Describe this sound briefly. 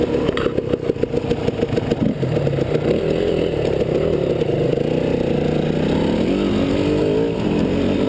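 Motorcycle engine running under way, its pitch rising and falling over and over as the throttle opens and closes, over a steady rush of riding noise.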